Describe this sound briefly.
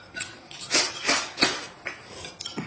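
Close-up eating sounds: slurping and chewing, with chopsticks and a spoon clinking against a ceramic plate and a glass cup in short, irregular bursts.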